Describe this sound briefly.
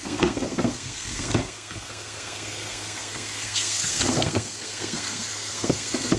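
Greasy drain water from a catch bucket being poured into a stainless-steel kitchen sink.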